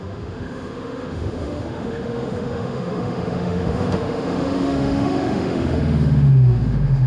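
A four-wheel-drive ute crawling across a timber plank bridge and passing close by, its engine and tyre noise growing steadily louder and loudest as it goes past near the end.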